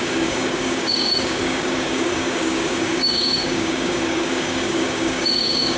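CNC mill-turn machine milling a hardened 60 HRC steel pin with a live-tooled end mill: a steady machine hum with a short high-pitched squeal that repeats about every two seconds, three times.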